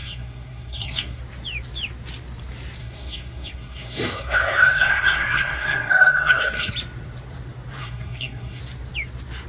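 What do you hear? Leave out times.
Young pullets peeping softly.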